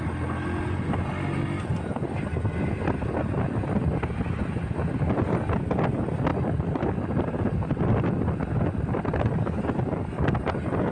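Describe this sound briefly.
Motorcycle engine running under way, with wind rumbling on the microphone.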